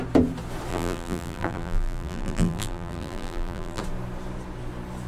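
Several sharp knocks and clunks as a wooden snake enclosure and a plastic tub are handled, over a steady low hum.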